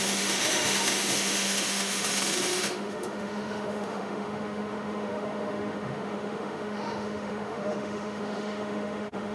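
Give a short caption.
Hobart Handler 140 wire-feed welder's arc crackling and sizzling while laying a repair weld on a broken tractor weld.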